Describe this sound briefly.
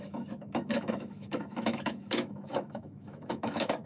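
Planed pallet-wood slats knocking and clattering against each other as they are handled and turned on the bench during a glue-up, in quick irregular knocks, with some scraping of wood on wood.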